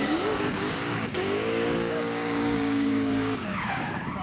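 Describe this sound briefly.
Turbocharged V8 in a BMW E91 touring revving hard during a burnout, the revs swinging up and down again and again while the rear tyres spin and squeal.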